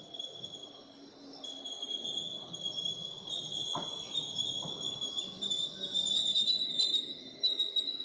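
TILO ETR 524 electric multiple unit (a Stadler FLIRT) pulling into a platform and slowing to a stop. The train gives a high-pitched squeal over a low rumble, growing louder as it draws alongside, with a single click about halfway through.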